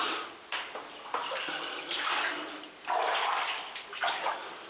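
Footsteps splashing through shallow water and mud on a mine tunnel floor, about five uneven steps.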